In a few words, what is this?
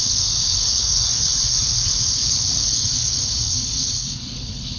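insects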